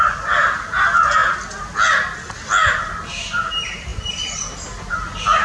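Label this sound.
crow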